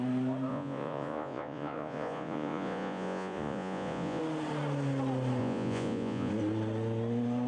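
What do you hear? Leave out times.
Tatuus Formula Renault 2000 single-seater's 2.0-litre four-cylinder Renault engine revving hard on a hill-climb run.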